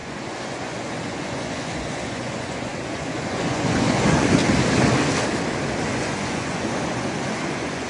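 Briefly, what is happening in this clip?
Sea waves washing and breaking against a rocky shore in a steady rush.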